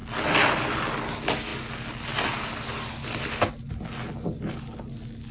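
Soapy sponge squelching as rubber-gloved hands squeeze and press it in a basin of thick suds, in a series of wet squishes.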